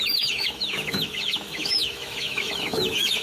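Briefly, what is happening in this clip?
Many young chicks peeping continuously in a dense chorus of high chirps.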